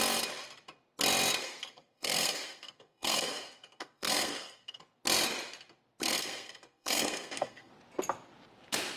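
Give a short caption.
Pneumatic impact wrench pulling wheel studs into a disc brake rotor hub.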